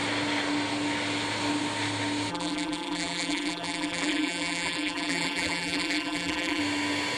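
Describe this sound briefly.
Bombardier Dash 8 Q400's twin Pratt & Whitney PW150A turboprops with six-bladed propellers, run up to takeoff power for the takeoff roll and lift-off.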